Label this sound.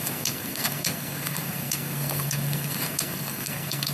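combination lock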